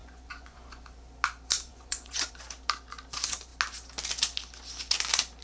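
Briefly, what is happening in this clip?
Packaging of a small SD card reader being handled and opened.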